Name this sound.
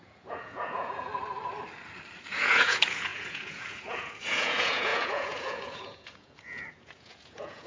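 dog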